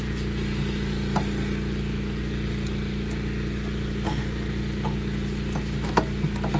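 A few light metallic clicks and taps of small engine parts and bolts being fitted and aligned by hand, over a steady background hum.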